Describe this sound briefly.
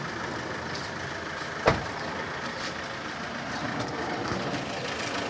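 Steady outdoor background of a vehicle engine running with street noise.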